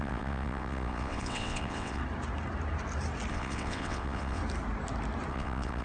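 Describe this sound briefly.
Handling noise: a sneaker and a plastic zip bag of spare laces rustled and crinkled close to the microphone, with scattered small clicks, over a steady low background rumble.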